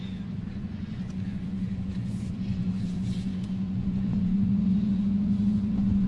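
A vehicle's engine and tyres heard from inside the cabin while it drives along a sand beach: a steady low drone with a held hum. It grows louder about four and a half seconds in.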